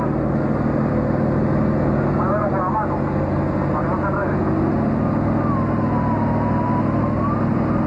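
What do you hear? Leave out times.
A tractor engine running steadily.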